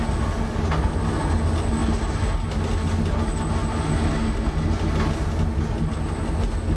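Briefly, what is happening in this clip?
1960s KONE high-rise traction elevator, modernized by WPM, running in its shaft: a steady low rumble and hum heard from inside the car.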